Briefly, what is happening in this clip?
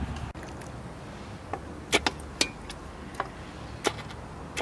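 Scattered sharp clinks of a metal ladle and spoons against an aluminium pot and ceramic soup bowls, about a dozen in all, over a faint low hum.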